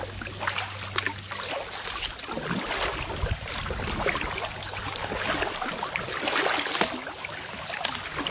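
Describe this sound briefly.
Kayak paddle strokes through calm creek water: irregular dips, drips and small splashes.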